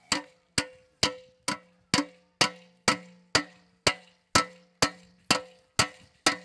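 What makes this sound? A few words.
hammer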